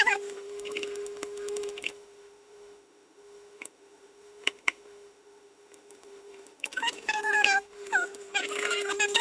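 A Shih Tzu whining in two bouts of wavering, high-pitched calls, one at the start and a longer one over the last three seconds, with a few light clicks in between. A steady low hum runs underneath.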